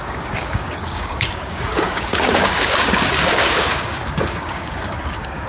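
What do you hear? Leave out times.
A horse's hooves splashing and sloshing in shallow creek water, with irregular splashes throughout as it paws and steps about.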